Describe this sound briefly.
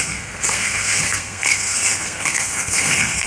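Cattle grazing Mombaça grass: faint, irregular crisp tearing and crunching as the cows crop and chew the tall grass tips.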